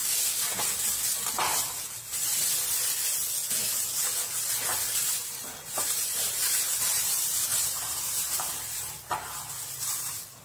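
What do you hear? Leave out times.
Plastic-gloved hands rubbing seasoning into the skin of a raw whole chicken on a stainless steel tray: a continuous crinkling rustle of the gloves against the skin, with a few sharp clicks.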